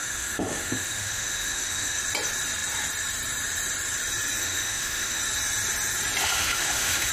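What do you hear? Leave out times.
A steady high whine and hiss from kitchen appliances, slowly growing louder, with a few short knocks of cookware against the pan.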